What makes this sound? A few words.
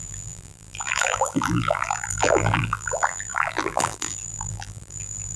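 fish splash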